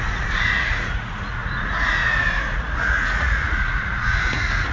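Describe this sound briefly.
Many birds calling over one another without a break, short overlapping calls, with wind rumbling on the microphone and a few sharp clicks.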